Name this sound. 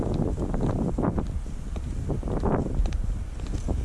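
car door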